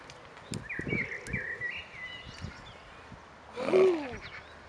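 A horse's soft hoof thuds on arena sand while a songbird chirps. About four seconds in comes the loudest sound: a short animal call that bends down in pitch.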